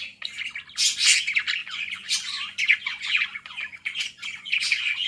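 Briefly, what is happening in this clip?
Budgerigar chattering and warbling without a break: a busy stream of scratchy notes studded with frequent sharp chirps and squawks.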